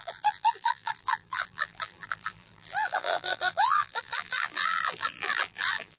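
A person laughing: a quick run of short bursts of laughter, then a longer stretch whose pitch swoops up and down.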